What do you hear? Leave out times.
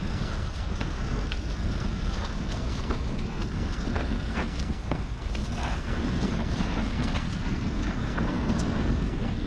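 Wind noise buffeting the microphone of a handlebar-mounted camera on a mountain bike, over the low rumble of the bike rolling on a rough dirt trail, with a few sharp knocks and clicks from the bike jolting over bumps.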